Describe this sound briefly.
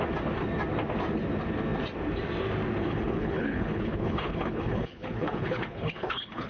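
Lisbon tram running on its rails, heard from aboard as a dense rattling rumble.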